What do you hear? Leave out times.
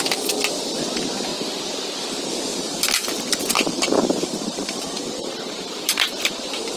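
Skateboard on a concrete driveway during heelflip attempts: a string of sharp cracks.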